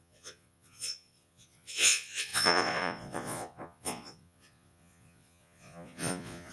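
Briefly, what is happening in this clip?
Hand tools and small metal parts clinking, rattling and scraping against a blender's chrome motor base as it is taken apart with locking pliers and an adjustable wrench.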